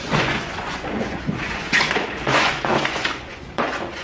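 Rustling, scraping and knocking as a tall potted plant is picked up and moved by hand, its leaves brushing close by. The noises come in irregular bursts, with a sharp tap near the end.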